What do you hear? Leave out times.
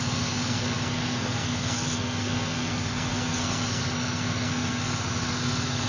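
Shoe finishing machine running with a steady hum while the stacked leather heel of a cowboy boot is shaped on its rough sanding paper. The gritty sanding hiss drops away briefly several times as the heel comes off the paper and is set back on.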